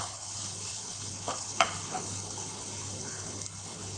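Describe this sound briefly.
Chopped onion, garlic and ginger sautéing in a non-stick pan with a faint, steady sizzle while a wooden spatula stirs them.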